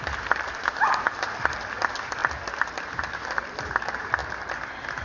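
Audience applauding: dense clapping from a large crowd.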